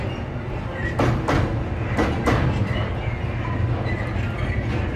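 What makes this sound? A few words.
freight train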